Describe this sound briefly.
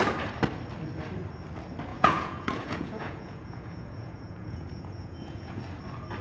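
Badminton rackets striking a shuttlecock during a doubles rally: sharp hits.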